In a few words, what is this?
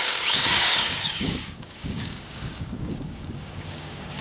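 hammer drill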